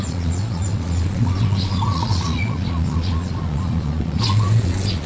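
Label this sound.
bird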